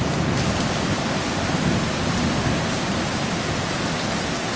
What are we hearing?
recording of light rain
storm, rain